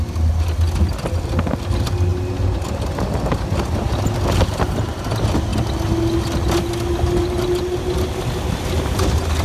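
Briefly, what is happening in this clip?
Test Track ride vehicle running at speed on its outdoor track: a steady low rumble and rushing wind.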